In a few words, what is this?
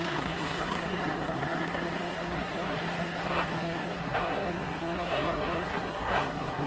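pickup truck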